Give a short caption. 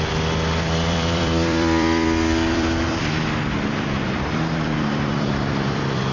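Pit bike engine running hard at speed, heard from on board the bike.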